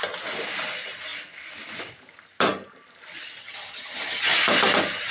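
Wooden spatula stirring and scraping through hot cluster-bean gravy in a nonstick kadhai, with one sharp knock about two seconds in and heavier stirring near the end.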